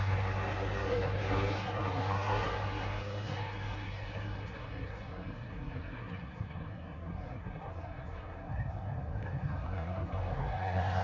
Silverstone Circuit, Towcester, UK - british motorcycle grand prix 2022 ... moto grand prix ...
british motorcycle grand prix ... moto grand prix free practice two ... dpa 4060s on t bar on tripod to zoom f6 ...